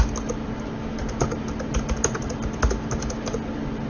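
Typing on a computer keyboard: an irregular run of key clicks as a command is typed at the terminal, stopping about three and a half seconds in.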